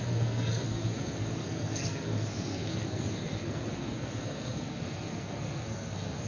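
Steady low rumble of street traffic, with two faint, short high chirps, one just under a second in and one about two seconds in.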